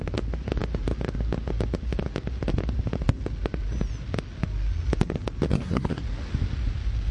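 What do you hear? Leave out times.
Fireworks display: aerial shells bursting in a rapid, continuous string of sharp bangs over a low rumble.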